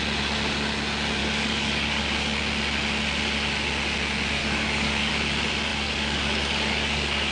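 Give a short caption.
Cessna 152's four-cylinder Lycoming engine and propeller droning steadily in flight, heard inside the cabin, with a steady hiss of air rushing past.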